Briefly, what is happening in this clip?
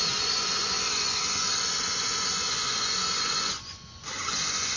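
Electric motors and gearboxes of radio-controlled scale crawler trucks whining under load as they drive through mud.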